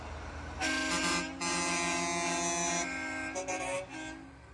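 Semi truck air horn blowing a long blast of about two seconds, then a short toot, over the low rumble of passing truck engines.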